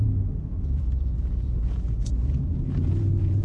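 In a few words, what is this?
car engine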